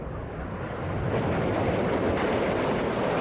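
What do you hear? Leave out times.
Jet noise from a formation of BAE Hawk jets flying past.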